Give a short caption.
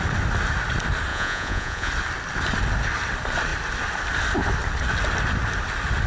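Wind rumbling and buffeting on the camera microphone over the steady rush of a kiteboard planing across choppy sea water.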